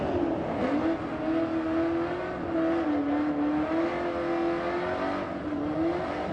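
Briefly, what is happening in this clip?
Muscle car engines running loud at a drag strip starting line.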